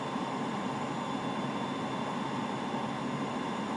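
Steady rushing cabin noise on a Boeing 787 flight deck during final approach: airflow and ventilation hiss with a few faint steady tones.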